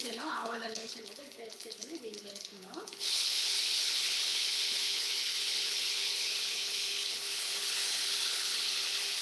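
Cumin seeds frying in hot oil in a wok. About three and a half seconds in, a wet ground spice paste is poured in and the oil sizzles loudly and steadily, a hiss that holds to the end.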